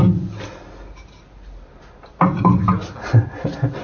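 Split firewood being pushed into a metal banya stove's firebox, the logs knocking and scraping against each other and the opening. A sharp knock comes at the start, then after a quiet spell a run of knocks and scraping near the end.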